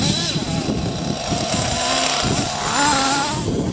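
Small nitro (glow-fuel) RC car engine running with a buzzing two-stroke note, revved up briefly a couple of times.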